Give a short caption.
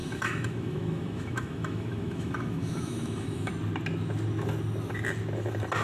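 Handheld can opener being cranked around the rim of a tin can: the mechanism ticks and clicks as its cutting wheel turns.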